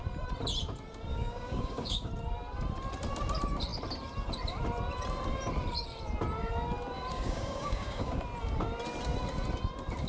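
Electric go-kart motors whining, several overlapping whines rising and falling in pitch as the karts speed up and slow, over a steady rumble on the kart-mounted camera. Short high squeals come every second or so.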